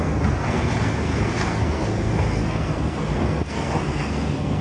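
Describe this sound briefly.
Wind buffeting the microphone on a moving tour boat, over the steady hum of the boat's engine and water rushing past the hull. The noise is loud and even.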